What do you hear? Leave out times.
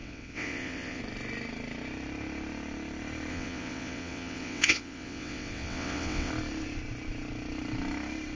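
Off-road dirt bike engine running as it is ridden over a rocky trail, its pitch rising and falling with the throttle. Two sharp knocks come in the later part.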